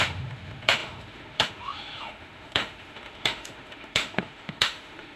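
Firewood being chopped by hand: about seven sharp strikes of a blade into branches, roughly one every two-thirds of a second.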